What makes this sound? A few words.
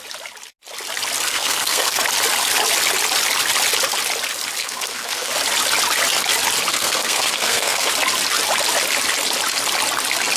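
running water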